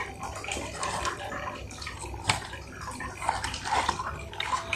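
Chewing fried chicken with smacking mouth sounds, mixed with the rustle of a paper wrapper and cardboard box being handled; many small irregular clicks, one sharper click about halfway through.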